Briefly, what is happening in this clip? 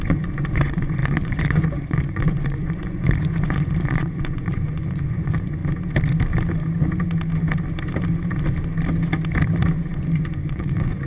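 Toyota Hilux engine running under load, heard from inside the cabin, its drone rising and falling with the throttle as it drives a rough four-wheel-drive track. Frequent knocks and rattles from the body and cabin over the bumps.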